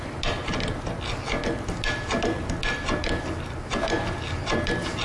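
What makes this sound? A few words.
ratchet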